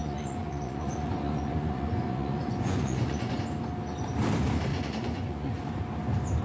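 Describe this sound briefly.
Scania L94UB Wright Solar single-deck bus cruising at speed, heard from inside the saloon: a steady drone of the rear diesel engine and road noise.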